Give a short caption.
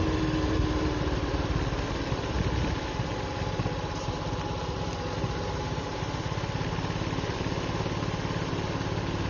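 Small motorcycle engine running at low riding speed, heard from the rider's seat over a low rumble.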